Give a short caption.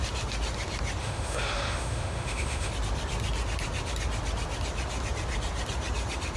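Hand-drill friction fire: a long wooden spindle spun back and forth between the palms, its tip grinding in the socket of the wooden hearth board with a faint, dry rubbing.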